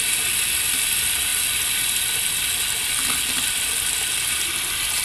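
Bathroom sink tap running steadily into the basin, an even, high hiss of water.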